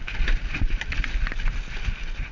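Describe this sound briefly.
Mountain bike running fast down a rough, rocky trail: the bike clatters and rattles over roots and rocks with many sharp knocks, over steady tyre and wind rumble.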